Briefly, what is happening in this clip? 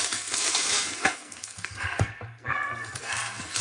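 Crinkling and rustling of something being handled, in long stretches broken by short pauses.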